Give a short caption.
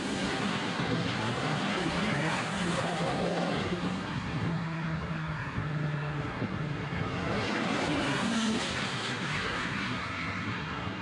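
A string of cars passing one after another at speed on a racetrack, each engine note rising and falling in pitch as it comes up and goes by, with several overlapping at times.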